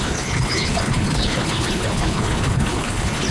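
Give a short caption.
Steady rushing outdoor noise, with birds chirping in short calls here and there.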